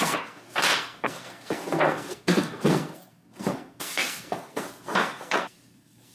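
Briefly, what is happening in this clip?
Stiff paper shopping bags rustling and crinkling as they are lifted and emptied, with irregular knocks of cardboard gift boxes being set down on a table.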